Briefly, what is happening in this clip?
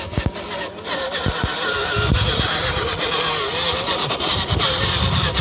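Homemade PVC RC dump truck driving over a dry dirt track and grass: its motor runs under load while dry stalks and twigs crackle under the tyres.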